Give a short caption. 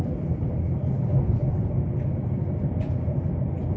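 Steady low rumble of a Nuriro electric multiple-unit train running along the track, heard from inside the passenger car, with a few faint clicks and creaks.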